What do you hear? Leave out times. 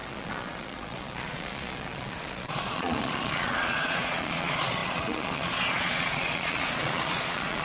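Chicken curry sauce simmering and sizzling in a pot on an electric stove, over a low steady hum, with a few sharp clicks.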